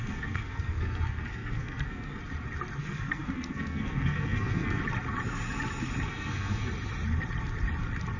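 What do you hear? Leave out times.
Underwater ambience picked up by a dive camera: a steady low rumble and hiss, with a few brief brighter bursts along the way.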